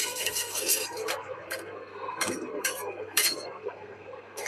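Metal spoon stirring thin masala gravy in a stainless steel kadhai: scraping through the sauce at first, then several sharp clinks of the spoon against the steel pan.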